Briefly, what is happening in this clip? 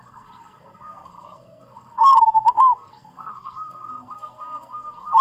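Zebra dove (perkutut) singing.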